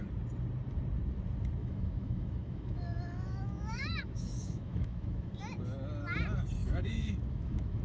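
Skoda Fabia vRS Mk1 1.9 TDI diesel engine and road noise droning steadily inside the cabin. About two and a half seconds in, and several times near the end, someone's voice rises in sharp upward whoops and squeals.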